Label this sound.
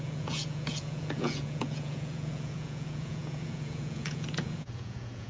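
knife chopping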